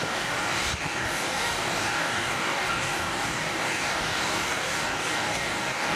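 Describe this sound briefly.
Steady jet airliner turbine noise from a Boeing 787-8: a constant rush with a few steady whining tones held throughout, mixed with wind buffeting the microphone.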